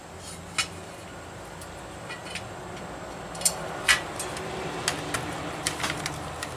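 Light metallic clicks and taps from a thin separator plate being set onto a transmission valve body and shifted into line by hand. A few scattered clicks come first, then a quicker run of them in the second half.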